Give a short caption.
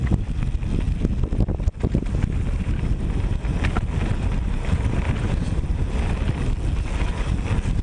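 Wind buffeting an action camera's microphone on a fast mountain-bike descent, a steady low rumble. Under it is the noise of knobbly tyres rolling over a loose gravel trail, with a few brief knocks and rattles from the bike.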